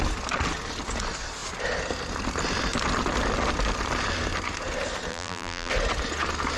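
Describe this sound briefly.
Full-suspension mountain bike (2021 Giant Reign Advanced Pro 29) riding a rough dirt singletrack: tyres rolling over dirt, roots and rock with constant irregular rattles and knocks from the bike, heard close up from a chest-mounted camera.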